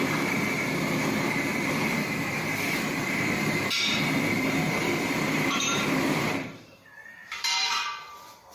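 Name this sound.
gas torch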